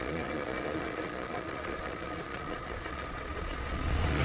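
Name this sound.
milling machine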